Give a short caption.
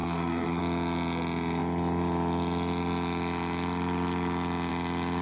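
GAZ-63 off-road truck's engine held at high, steady revs as it pulls through deep bog mud, blowing heavy exhaust smoke.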